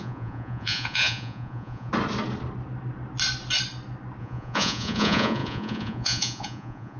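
Metal kitchen tongs clinking and scraping as artichoke halves are lifted from an oven tray onto a ceramic plate: about ten separate short clatters, with a steady low hum underneath.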